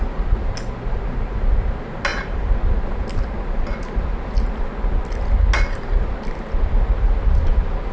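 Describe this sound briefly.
Close-miked eating sounds: chewing with small wet mouth clicks.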